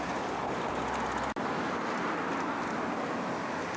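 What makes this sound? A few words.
traffic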